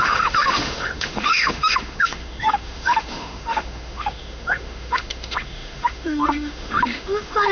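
A Muscovy duck giving short, repeated calls while being grabbed by hand, louder and closer together in the first two seconds, then sparser.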